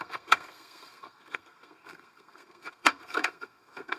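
Scattered sharp clicks and knocks of a hard plastic trim panel being handled and fitted, the loudest about half a second in and about three seconds in.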